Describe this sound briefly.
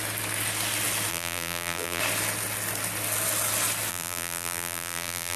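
Thin-sliced potatoes sizzling steadily in sesame oil in a non-stick pan while a slotted spatula stirs and turns them.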